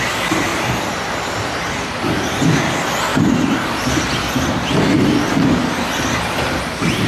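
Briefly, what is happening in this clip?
Several 2WD 17.5 electric RC buggies racing, their brushless motors and tyres making a steady whir with some rising and falling whine. Short thumps come at irregular moments from cars landing jumps and hitting the track.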